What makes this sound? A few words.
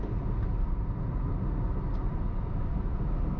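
car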